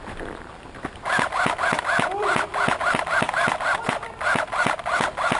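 Airsoft MAC-10 replica firing a rapid string of semi-automatic shots, about four to five a second, each a sharp crack with a short ringing note after it, starting about half a second in.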